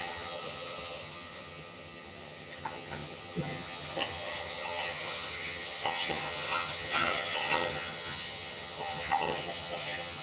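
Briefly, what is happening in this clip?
Chicken pieces sizzling in hot oil and masala in a pot, with a steady hiss and scattered clinks and scrapes of a spoon stirring.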